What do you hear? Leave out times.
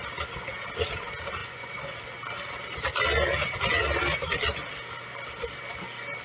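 Electric hand mixer running steadily, its beaters whirring through a thick butter, sugar and egg cookie batter.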